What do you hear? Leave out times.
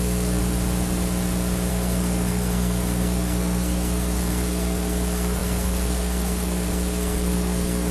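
Steady electrical mains hum with hiss, the empty noise floor of a videotape playback with no program sound.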